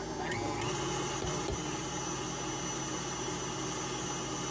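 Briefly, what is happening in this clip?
KitchenAid stand mixer switched on.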